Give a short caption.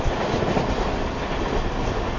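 Express passenger train running at speed, heard from beside its coach.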